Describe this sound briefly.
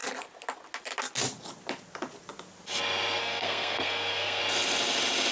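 Small wooden frame pieces tap and click as they are handled and fitted together, and a sanding block rubs on the wood.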